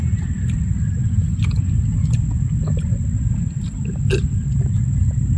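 Chewing and lip-smacking of people eating grilled fish and rice by hand, with small irregular wet clicks over a low steady rumble.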